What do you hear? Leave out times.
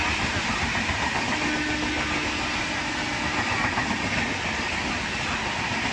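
Passenger express train running through a station at speed.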